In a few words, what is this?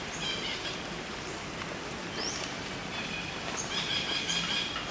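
outdoor ambience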